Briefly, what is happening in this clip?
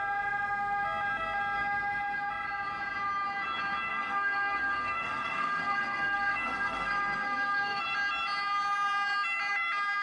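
Italian ambulance two-tone siren sounding continuously, its two notes alternating over engine and road noise.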